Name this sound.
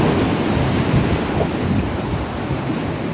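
surf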